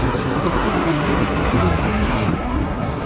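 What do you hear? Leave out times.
Sea surf breaking and washing over a rocky shore ledge in a continuous rush, with wind buffeting the microphone.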